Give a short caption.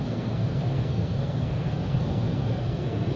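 Car wash tunnel's bank of air blower dryers blasting the car, a loud, steady rushing like a tornado, heard from inside the car's cabin.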